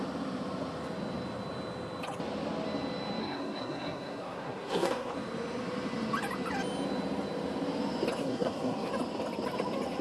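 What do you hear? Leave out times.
Ride noise heard from inside a moving Melbourne tram: a steady rumble of the wheels on the rails with a whine that rises and falls several times, and a few sharp clicks.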